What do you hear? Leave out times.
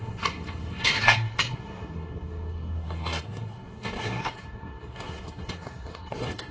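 Red hydraulic engine hoist at work lifting a V8 engine: irregular metal clanks and clicks from the hoist's pump handle, boom and chain.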